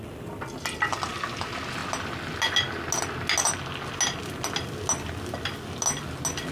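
Cabbage-and-egg omelette batter sizzling as it is poured into hot oil in a frying pan, the sizzle starting about half a second in. Over it come many sharp, ringing clinks of a spoon scraping the mixture out of a glass bowl.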